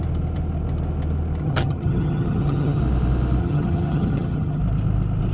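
Vehicle engine and road noise heard from inside the cab as it turns in and rolls slowly, a steady low rumble. A single sharp click comes about one and a half seconds in, after which the rumble grows a little louder.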